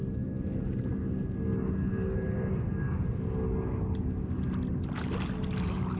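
Steady low rumble of a kayak moving through open water, with a faint steady hum over it. About five seconds in there is a short splash at the surface behind the kayak, where a fish is thrashing on a bent trolling rod.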